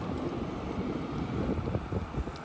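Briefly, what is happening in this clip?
Outdoor street ambience.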